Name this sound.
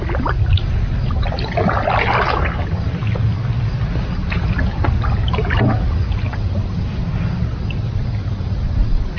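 canoe paddle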